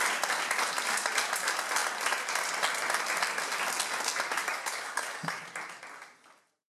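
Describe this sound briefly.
Audience applauding, many hands clapping steadily at the close of a talk.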